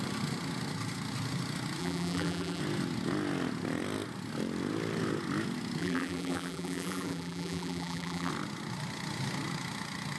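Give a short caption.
Engine of a lifted Bolens garden tractor running steadily as it pushes through the water.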